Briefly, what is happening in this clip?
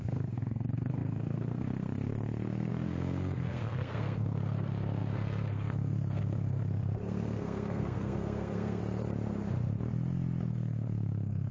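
Small motorcycle engine running while riding, its pitch rising and falling several times as the revs change, with some clatter and knocks from the bike over a rough, patched road.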